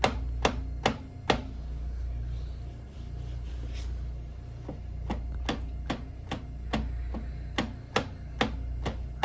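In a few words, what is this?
kick impact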